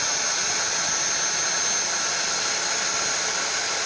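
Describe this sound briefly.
Handheld electric power tool run continuously as it is pushed along a wooden board: a steady high whine over a rushing cutting noise.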